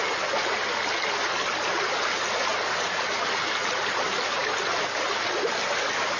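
Steady trickling of aquarium water, an even running-water noise that doesn't change.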